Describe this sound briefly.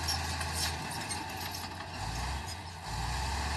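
Komatsu D68E bulldozer's diesel engine running under load, its note dipping briefly a few times as the throttle eases, with occasional metallic clanks.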